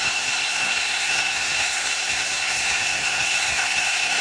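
iBell 900-watt rotary hammer drill in plain drilling mode, without hammer action, running steadily with a high whine as the bit grinds into a brick wall. It takes a lot of force, and the bit goes in only a little way.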